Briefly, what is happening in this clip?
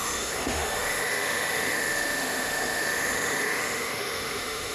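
Electric hair dryer running steadily, a continuous rush of blown air over a faint motor hum.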